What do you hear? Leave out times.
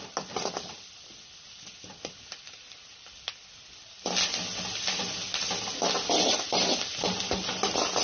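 Chopped onions tipped into hot oil in a steel kadai, sizzling loudly at once.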